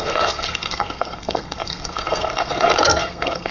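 Hand squeezing and scooping cooked instant noodles in a metal camping pot: irregular rustling and crackling with small clicks, thickest about two and a half seconds in, and a sharp click near the end. A faint insect chirp repeats steadily behind it.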